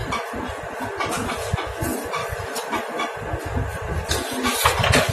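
Sheets of paper rustling and sliding as a flyer is pulled off a clipboard, loudest about four to five seconds in. Underneath, a faint regular ticking, about two ticks a second.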